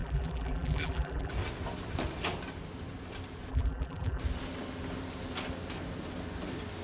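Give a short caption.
Hydraulic excavators' diesel engines running steadily, with scattered sharp clacks as an excavator bucket loads sand and stones into a dump truck bed.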